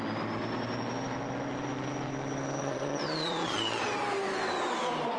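Two diesel semi-trucks accelerating hard side by side at full throttle, engine pitch slowly climbing under a high turbocharger whine. About two-thirds of the way through, the whine falls away in a long downward glide and the engine note drops.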